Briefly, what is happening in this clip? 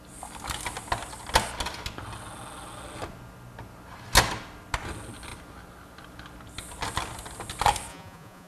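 Pioneer PD-DM802 magazine CD changer mechanism cycling a disc: a small motor whines in short runs, with a rattle of clicks and clacks from the gears and levers.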